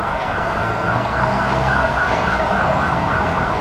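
An emergency vehicle's siren sweeping up and down in pitch, quickening to about four sweeps a second in the second half, over low street-traffic noise.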